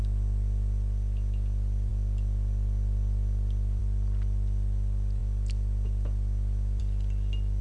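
Steady electrical mains hum with a buzzing ladder of overtones picked up by the recording microphone, and a few faint clicks in the second half.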